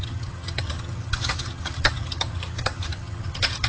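Typing on a computer keyboard: a fast, irregular run of keystroke clicks over a steady low electrical hum.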